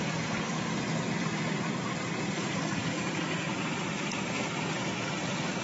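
Steady faint background hiss with a low steady hum underneath, and a brief faint high tone about four seconds in.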